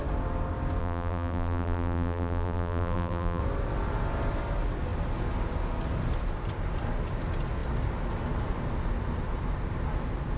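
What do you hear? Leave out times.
Inside the cabin of a moving 2012 BMW 535i (F10): a steady low road and tyre rumble.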